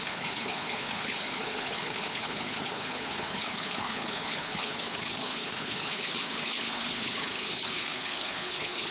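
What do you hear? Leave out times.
Loud, steady machine noise from the motor of a precast concrete vibrating table shaking a mould of wet concrete.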